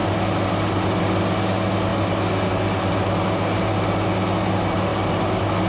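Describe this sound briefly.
Tractor pulling a mower-conditioner through heavy triticale, the engine under load with a steady, even drone.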